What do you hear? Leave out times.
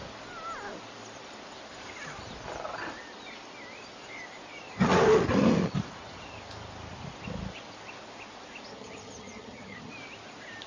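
Big cat growling a few times.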